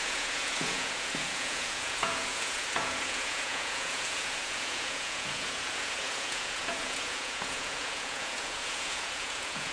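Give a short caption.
Onions and tomatoes sizzling steadily in hot oil in a nonstick wok as they are sautéed and stirred with a wooden spatula, with a few faint knocks of the spatula against the pan. The vegetables are still frying and giving up their moisture.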